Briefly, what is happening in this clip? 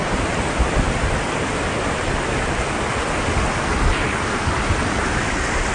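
Steady rush of a river tumbling over rock cascades and small waterfalls.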